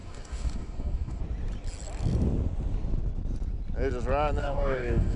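Wind buffeting the microphone, a steady low rumble that surges about halfway through, with a person's voice calling out near the end.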